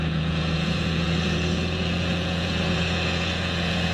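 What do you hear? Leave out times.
Challenger MT765B rubber-tracked tractor's diesel engine running steadily under load while pulling a seven-furrow plough through the soil.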